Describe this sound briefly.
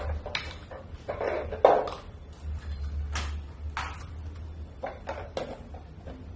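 Plastic toy trucks being handled and knocked together on a tile floor: irregular clicks, knocks and short scrapes.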